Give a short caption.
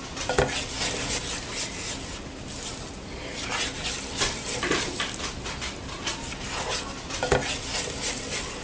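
A spatula stirring and scraping crumbled sausage and flour in a hot electric skillet, with irregular scrapes and taps against the pan over a light sizzle.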